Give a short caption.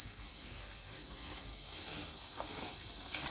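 Steady, high-pitched insect chorus that continues without a break, with a few faint knocks here and there.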